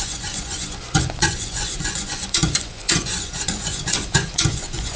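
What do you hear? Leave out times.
Wire whisk stirring a flour-thickened sauce in a stainless steel pot, its wires clicking and scraping against the metal.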